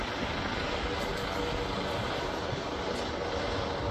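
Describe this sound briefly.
Helicopter flying overhead.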